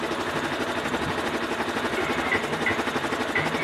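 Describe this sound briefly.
Yamaha Fazer 250's single-cylinder four-stroke engine idling steadily, with a fast, even pulse. It is running through an add-on Servitec fuel controller left on the stock fuel map, all zero.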